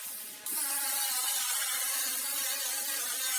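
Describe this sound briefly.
Handheld grinder with a high-speed sanding wheel grinding down fiberglass on a boat hull: a steady high motor whine over a harsh grinding hiss, broken off sharply a few times.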